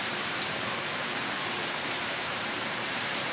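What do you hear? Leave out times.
Heavy rain falling steadily, an even hiss.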